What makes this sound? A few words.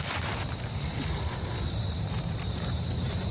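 plastic bag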